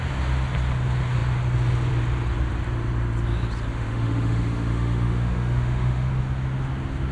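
A steady low mechanical hum under an even hiss.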